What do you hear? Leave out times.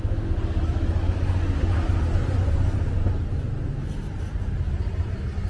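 A car driving slowly past close by.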